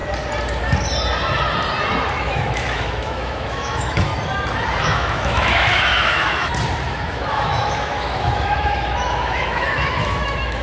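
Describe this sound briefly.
Volleyballs being struck and bouncing on the hardwood floor across several courts in a large gym, short sharp knocks scattered throughout over a steady hum of players' shouts and chatter.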